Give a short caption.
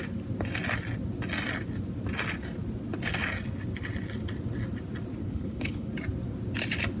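Wet, thick clay being stirred in a glass beaker: a run of short, scratchy scrapes.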